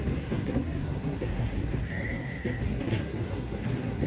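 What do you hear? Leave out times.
Freight train of hopper wagons rolling past, with a steady rumble and the wheels clattering over the rail joints, with a few brief high squeals.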